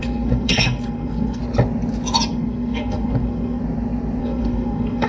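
Eating sounds: a man chewing a bite of omelette, with a few short clicks of a metal fork against the plate.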